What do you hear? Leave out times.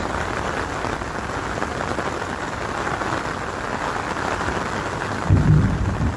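Heavy rain falling steadily, heard from under a clear plastic umbrella as the drops hit its canopy.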